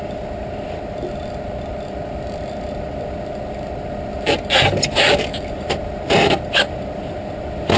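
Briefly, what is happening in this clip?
Quantum Cabo 40 spinning reel working against a hooked catfish on a bent rod.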